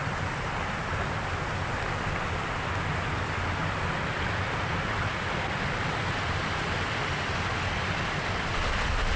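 Steady rush of a mountain stream. About eight and a half seconds in, wind starts buffeting the microphone with a louder, uneven rumble.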